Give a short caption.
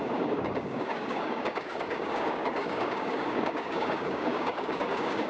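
A diesel-hauled passenger train's coaches running close by.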